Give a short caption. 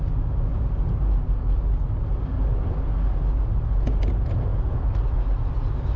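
Bicycle riding along a path: steady wind rumble on the microphone and rolling tyre noise, with a few scattered sharp clicks.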